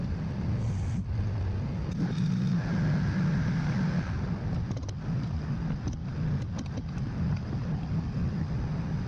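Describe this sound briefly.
An engine running steadily at idle, with a few sharp metallic knocks from slag being chipped off fresh welds on a steel bracket.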